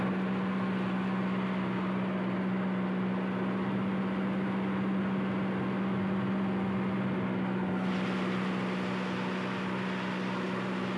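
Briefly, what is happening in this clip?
Kubota tractor's diesel engine running steadily under load as the tractor drives through a wet, muddy field, a constant drone with small changes in pitch.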